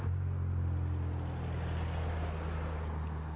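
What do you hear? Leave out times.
Twin-jet airliner landing.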